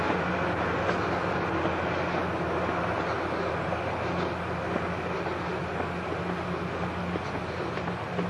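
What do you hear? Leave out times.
Train in motion.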